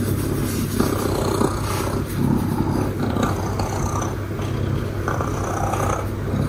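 Domestic cat purring faintly and steadily while being stroked.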